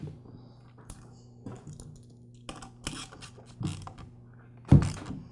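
Scattered light clicks and clatter of a metal support bracket and bolt being fitted into an air compressor's plastic housing with a hand tool, with one louder knock about four and a half seconds in.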